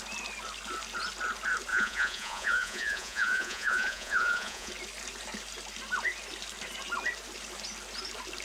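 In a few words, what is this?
rain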